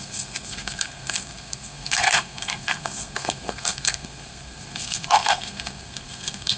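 Small clicks, taps and paper rustles of rubber-stamping supplies being handled: a clear acrylic stamp inked on a black ink pad in its plastic case and pressed onto paper. Two sharper clacks come about two and a half and five and a half seconds in.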